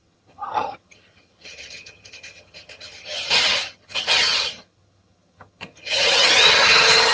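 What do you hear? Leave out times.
Electric drill boring holes through a wooden handle block clamped in a steel vise. It runs in several spells.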